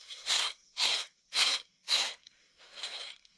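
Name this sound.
grain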